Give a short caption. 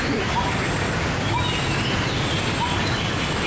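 Forest ambience.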